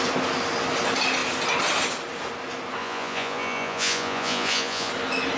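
Interior of a Variobahn low-floor tram standing at a stop: the steady hum of its onboard equipment, with several sharp knocks and clunks and a brief beeping about four seconds in, as the doors close for departure.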